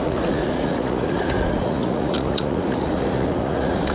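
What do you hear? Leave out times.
Steady rushing noise of fast-flowing river water below a dam, with a few light clicks.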